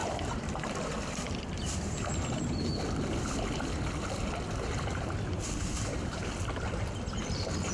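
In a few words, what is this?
fish splashing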